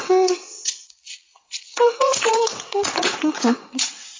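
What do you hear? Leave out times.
A child humming a wordless tune in short, steady notes, with a few sharp clicks from hard plastic toy train track pieces being handled.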